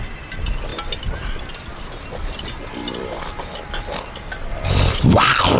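A zombie's voice growling and snarling while it bites and chews, starting loudly about four and a half seconds in after a few faint rustles and clicks.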